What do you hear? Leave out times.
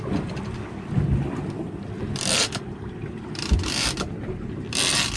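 Steady low rumble of wind and sea around a boat.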